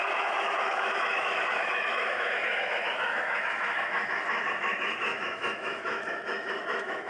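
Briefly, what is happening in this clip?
G-scale model steam locomotive running on garden-railroad track.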